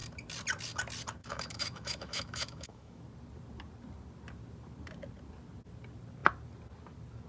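Ratchet clicking quickly as a fresh spark plug is wound into a plug well of a Honda B16 DOHC VTEC head, for about three seconds, then a few scattered clicks and one sharp click about six and a half seconds in.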